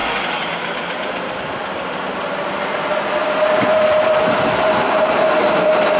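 A rail vehicle passing close by: wheels running on the rails, with a steady whine that grows louder from about halfway through.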